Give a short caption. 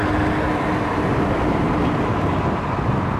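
Wind and road noise rushing over a camera microphone held out of a moving car's window.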